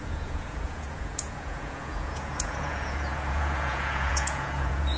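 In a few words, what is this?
clicks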